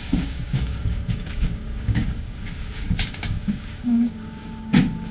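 Irregular knocks, scuffs and clicks from people moving about a small cluttered room, over a low rumble of handling noise.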